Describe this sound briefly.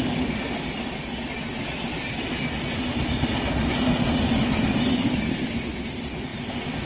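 Indian Railways express train passing at speed.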